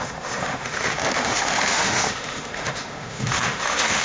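Sheet of newspaper rustling and crinkling as it is handled, with a few sharper crackles near the end.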